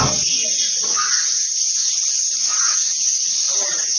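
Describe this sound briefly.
Steady high-pitched hiss.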